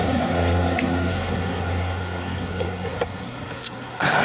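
Car engine idling, a steady low hum heard inside the cabin that fades somewhat after about three seconds, with a short loud rushing noise near the end.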